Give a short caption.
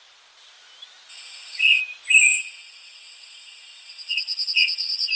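Small birds chirping and singing.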